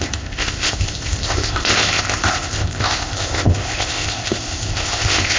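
Clear plastic wrap crinkling and crackling as it is pulled off a cardboard product box, with a soft knock or two of the box against the table.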